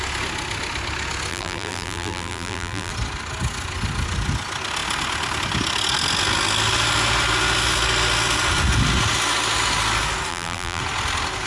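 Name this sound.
tractor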